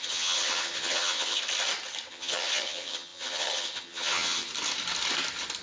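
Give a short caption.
Paper fast-food wrappers crinkling and rustling in repeated bursts as they are peeled off corn dogs by hand.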